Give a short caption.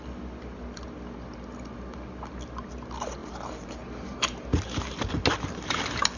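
Shaved ice cubes being bitten and chewed: a soft crunch of compacted shaved ice, in separate runs.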